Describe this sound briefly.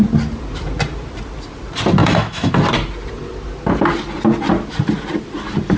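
Hollow knocks and thumps of a cardboard shoebox being handled by gloved hands.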